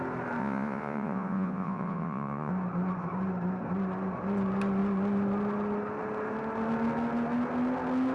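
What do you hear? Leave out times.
Banger race car's engine heard from inside its cabin, pulling hard and easing off through the bends.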